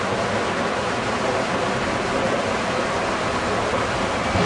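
Steady rushing noise with nothing else standing out, and a faint bump near the end.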